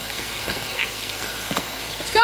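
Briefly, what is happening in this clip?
A wooden paddle dipping and sloshing water beside a small boat.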